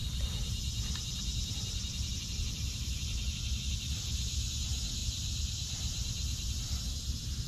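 Steady high insect chorus, crickets or similar, over a low, uneven rumble of wind on the microphone.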